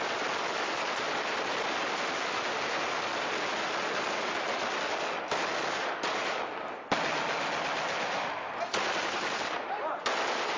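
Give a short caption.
Celebratory rifle fire into the air, the shots coming so fast they run together into a loud, near-continuous crackle, broken only by a few brief pauses.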